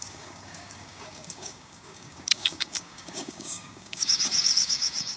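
Black Belgian shepherd dog chewing and mouthing a burst red rubber ball, with scattered small clicks and a few sharp strokes about halfway.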